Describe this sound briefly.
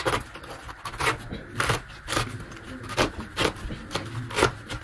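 Knife cutting through a raw red cabbage: dense, irregular crisp crunching and crackling as the blade splits the tightly packed leaves, with a few sharper knocks as the knife meets the cutting board.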